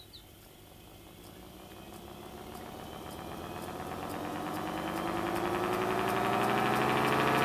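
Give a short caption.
Homemade belt-driven single-rotor air raid siren spinning up.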